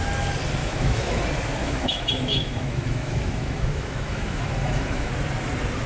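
Street traffic on wet pavement: car and truck engines running and tyres rolling past close by, a steady low rumble. Three short high chirps sound about two seconds in.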